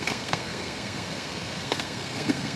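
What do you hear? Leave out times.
Steady rush of stream water.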